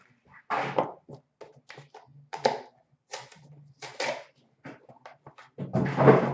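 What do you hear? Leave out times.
Handling noise as a trading-card box and its packs are opened: irregular clicks, taps and crinkles of cardboard and wrapper.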